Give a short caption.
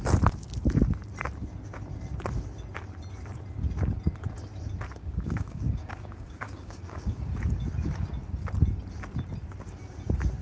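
Wind buffeting the phone's microphone in gusts.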